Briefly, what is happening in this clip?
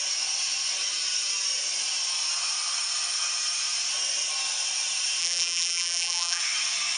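Compressed air hissing steadily from a shop air hose at the fitting of a prototype pneumatic stilt's cylinder.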